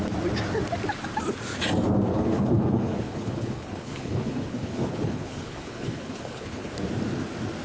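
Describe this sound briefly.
Thunder rumbling over steady rain.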